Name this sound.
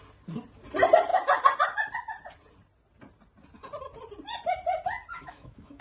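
laughter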